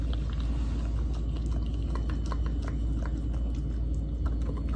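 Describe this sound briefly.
Small dog licking and chewing a frozen treat from a stainless steel bowl.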